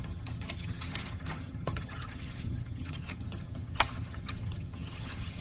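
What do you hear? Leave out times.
Paper and booklets rustling and being handled on a table.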